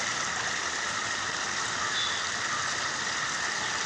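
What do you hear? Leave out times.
Steady rushing noise of water at the canal's edge.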